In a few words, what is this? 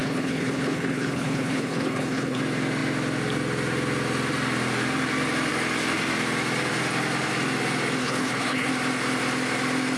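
motorcycle engine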